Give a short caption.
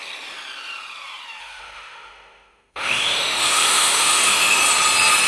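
Power saw cutting wood.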